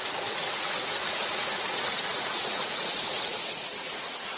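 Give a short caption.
Muddy floodwater gushing out of a large drainage pipe and splashing into a flooded ditch: a loud, steady rushing.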